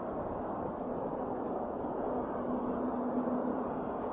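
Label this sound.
ambient rumble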